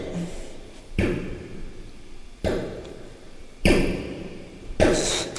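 A man sobbing in ragged, heaving breaths, about five sharp gasping sobs roughly a second and a half apart.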